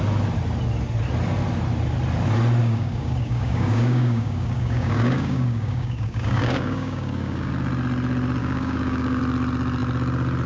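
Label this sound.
truck engine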